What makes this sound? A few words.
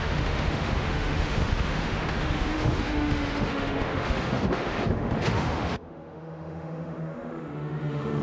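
motorcycle engine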